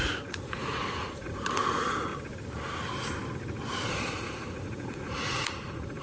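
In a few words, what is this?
breathing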